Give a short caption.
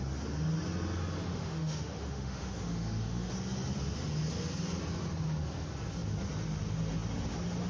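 Engine of a moving road vehicle running as it drives, its pitch shifting up and down over a steady road noise.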